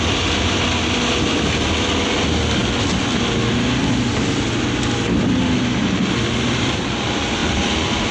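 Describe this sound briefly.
Caterpillar 349F hydraulic excavator working under load: its diesel engine runs with a steady drone and a wavering whine, with scattered knocks and clunks as the bucket tears out stumps and roots.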